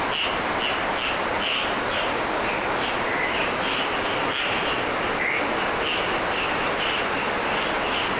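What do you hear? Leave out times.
Night chorus of crickets and other insects: a steady high trill under many short, irregularly spaced chirps.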